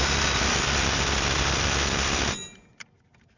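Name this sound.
impact driver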